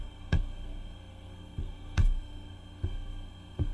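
Computer mouse clicking: about six short, sharp clicks at uneven intervals, the loudest a little past two seconds in, over a faint steady hum.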